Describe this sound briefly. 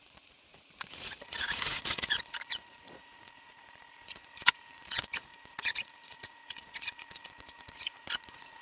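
Irregular clicks, clinks and rattles of hand tools and bumper bolts being handled during bumper removal.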